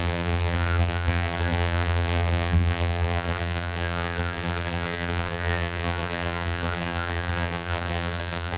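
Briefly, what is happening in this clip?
Outdoor background.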